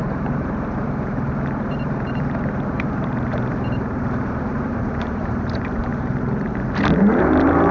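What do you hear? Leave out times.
Boat's outboard motor running steadily at speed, with wind and water noise.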